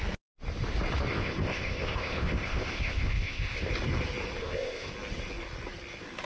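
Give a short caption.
Wind buffeting the microphone over a low, uneven rumble with scattered knocks.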